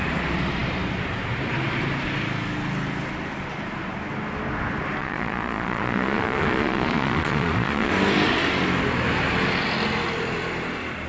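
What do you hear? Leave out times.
Road traffic passing close by: several vehicles go past one after another.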